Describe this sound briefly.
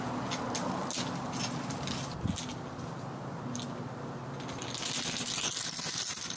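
Small metal mounting hardware for a roof top tent clinking and jingling in the hands, with scattered sharp metallic clicks as parts are fitted to the roof rack.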